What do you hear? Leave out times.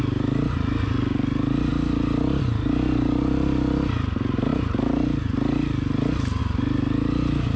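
Honda CRF250F's single-cylinder four-stroke engine running as the dirt bike is ridden along a dirt trail, the engine note swelling and dipping as the throttle opens and closes.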